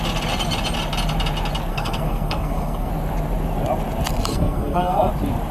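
A four-wheel-drive towing vehicle's engine running steadily under load as it drags a steam locomotive slowly along the track up a slight grade. A couple of sharp clicks come about four and a half seconds in.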